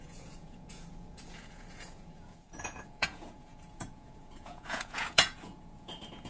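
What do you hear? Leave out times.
Scattered light clinks and knocks of steel tube and bar being handled on a work surface.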